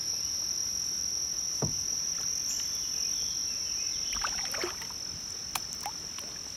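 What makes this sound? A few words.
insects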